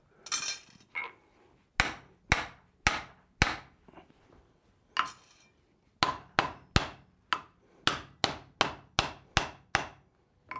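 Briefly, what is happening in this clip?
Hand hammer striking a steel drift driven into the eye of a red-hot wrought iron hammer head on an anvil, re-opening the eye.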